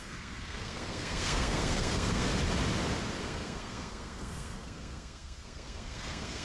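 Sea surf breaking on a shingle beach, with wind on the microphone. A wave surges in about a second in, is loudest for a second or so, then falls back.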